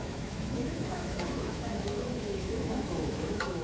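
Pork belly and beef slices sizzling on a Korean barbecue grill plate over a tabletop gas burner, a steady frying hiss. A single sharp click comes near the end.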